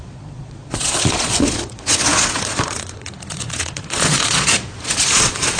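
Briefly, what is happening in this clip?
Speaker packaging being opened and handled by hand: bursts of tearing and crinkling, with sharp clicks and knocks, broken by short pauses.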